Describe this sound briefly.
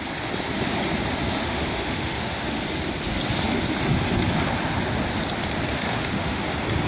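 Yellowstone River ice going out in the spring breakup: broken ice and slush grinding and hissing past the bank, a steady rushing noise with a few brief lulls.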